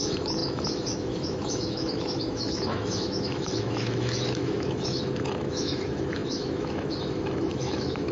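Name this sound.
bird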